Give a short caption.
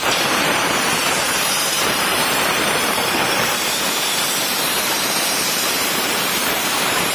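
CNC plasma cutter torch cutting thin aluminium sheet: a steady, even hiss of the arc and its air jet.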